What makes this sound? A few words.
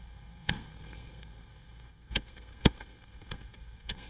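marking knife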